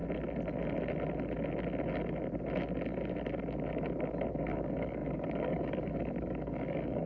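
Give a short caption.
Steady rushing noise of an R/C plane in flight: airflow and propeller noise over the onboard camera's microphone.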